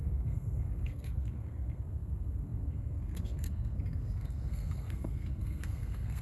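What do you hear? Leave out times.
Cats chewing dry kibble: scattered small crisp crunches over a steady low rumble.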